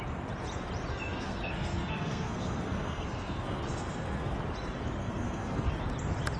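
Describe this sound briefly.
Small songbirds chirping again and again over a steady low background rumble.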